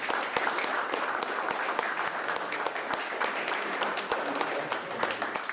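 Small audience applauding, many hands clapping at once.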